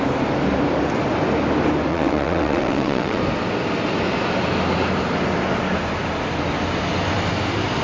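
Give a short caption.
Fire engines and fire department trucks driving slowly past in a line, a steady run of engine and tyre noise.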